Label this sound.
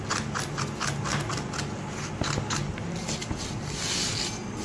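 knife scraping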